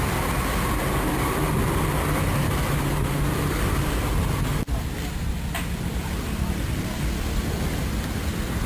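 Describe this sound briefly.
Steady outdoor background rumble of road traffic, with faint voices.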